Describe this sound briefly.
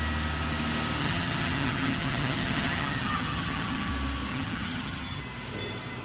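A passing train sounding its horn: two long blasts and a short one. Underneath is the rhythmic clatter of wheels over the rails and a high whine that slides down and back up in pitch.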